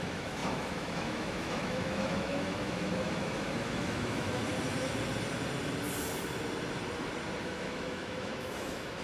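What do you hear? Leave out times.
ED4M electric multiple unit pulling away and accelerating.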